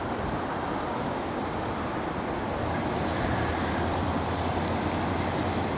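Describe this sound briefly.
Steady outdoor background noise with wind on the microphone, over a faint, steady low hum.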